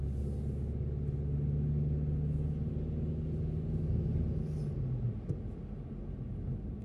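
Car engine and road noise heard from inside the cabin while driving: a steady low hum over a rumble. The hum stops about five seconds in, leaving a lower, rougher rumble.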